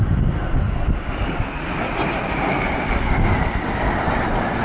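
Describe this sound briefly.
Jet engines of two low-flying jet aircraft passing overhead.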